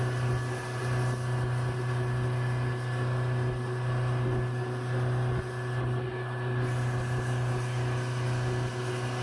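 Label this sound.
boat engine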